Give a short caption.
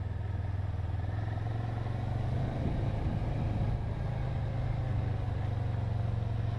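Motorcycle engine running under way, its note rising and falling through the bends, with two brief dips in the engine sound.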